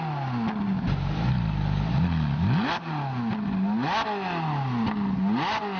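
Ferrari 458 Italia's V8 through a Capristo aftermarket exhaust, revved in sharp blips while stationary. Each blip climbs quickly, cracks at the top and falls back to idle, three times.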